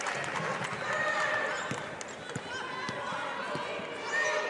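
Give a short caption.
Basketball arena ambience: a murmur of crowd and distant voices, with the scattered short knocks of a basketball bouncing on the court.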